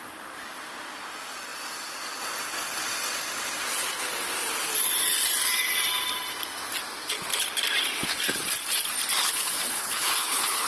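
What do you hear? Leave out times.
HSP Brontosaurus Pro electric RC monster truck driving about on rough asphalt: its motor and gears whine, rising and falling in pitch with the throttle, with bursts of tyre and grit noise.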